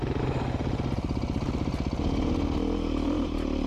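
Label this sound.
dirt bike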